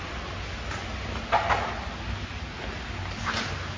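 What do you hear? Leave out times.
A few soft, scattered footsteps on a concrete floor over a faint, steady low hum of room noise.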